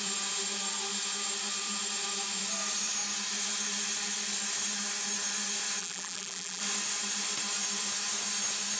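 Concrete roller screed paver running, its row of electric vibrator motors giving a steady, loud whirring hum with a strong hiss over it.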